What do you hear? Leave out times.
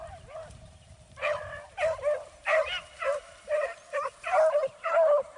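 A pack of beagle hounds in full cry on a chase.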